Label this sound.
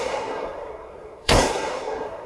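pistol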